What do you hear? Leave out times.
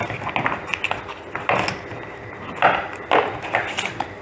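Light clicks and taps of small repair tools being handled: a precision screwdriver lifted out of its plastic kit tray.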